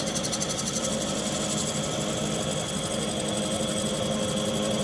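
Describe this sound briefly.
Wood lathe running steadily while a bowl gouge cuts the bottom of a spinning Goncalo Alves bowl, the motor's hum under the continuous noise of the cut.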